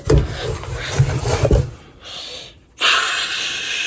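Muffled handling thumps and rustles for about two seconds, then a short breathy puff and a steady breathy hiss from about three seconds in, like a voice making a long "shhh" sound.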